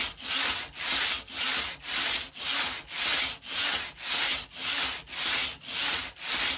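Knitting machine carriage slid back and forth across the needle bed, knitting one row per pass: a steady, rhythmic swish about twice a second.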